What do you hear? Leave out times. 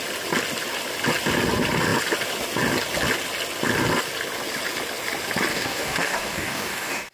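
Water trickling and splashing, with many small splashes over a steady wash.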